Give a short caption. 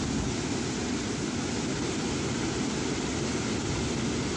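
Water pouring through an opened dam spillway gate and crashing into the river below: a steady, heavy rush with no pauses.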